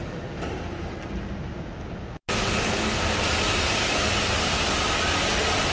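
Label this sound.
elevator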